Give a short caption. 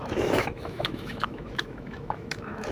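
Two people eating soft, yoghurt-soaked dahi bhalla with steel spoons: spoons clicking and scraping on the plates.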